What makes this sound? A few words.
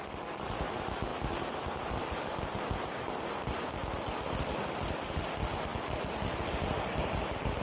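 firecrackers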